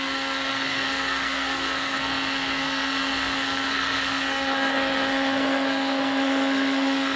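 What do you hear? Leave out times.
Electric heat gun running steadily: a constant motor hum under a rushing hiss of blown air as it shrinks heat-shrink tubing over a wire connector.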